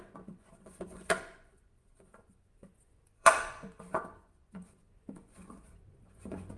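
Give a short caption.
Long chopsticks knocking and scraping against a stainless steel tray while tossing chicken wings in crispy-frying flour. Irregular clicks and clinks.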